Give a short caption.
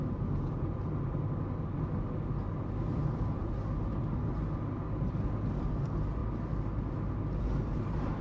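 Steady road and engine noise of a car driving along at an even speed.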